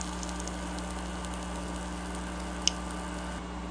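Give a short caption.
Tiny breaded shrimp deep-frying in a small pot of hot oil: a steady sizzle with scattered pops and crackles.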